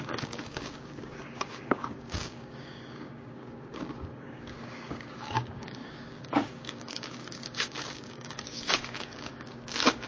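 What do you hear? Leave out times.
Plastic shrink wrap being torn and crinkled off a trading-card box: soft, irregular crackles and rips.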